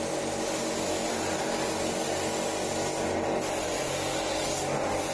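Compressed-air paint spray gun spraying body paint, a steady hiss over the even hum of the air compressor running behind it.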